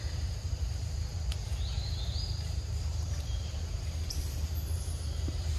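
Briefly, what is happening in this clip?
Forest ambience: insects buzzing steadily at a high pitch, with scattered short high chirps, over a steady low rumble.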